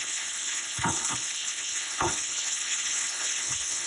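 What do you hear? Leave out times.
Bacon sizzling in oil in a pot, a steady high hiss.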